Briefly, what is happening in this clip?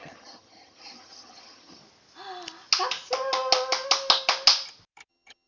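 A baby squealing and babbling.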